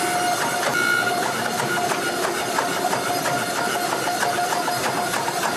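Hydraulic forging press running with a steady pump whine while its flat dies squeeze a hot Damascus billet, with scattered small crackles as scale breaks off the steel.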